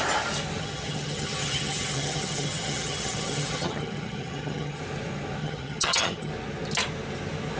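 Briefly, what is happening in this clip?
A metal saucepan clattering against a gas hob's burner grate as it is moved and set down.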